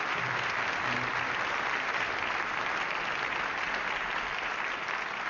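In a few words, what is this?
audience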